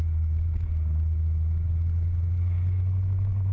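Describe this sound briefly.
Motorcycle on the move at a steady pace: a continuous low drone of engine, wind and tyre noise, picked up by a camera mounted low by the front fork.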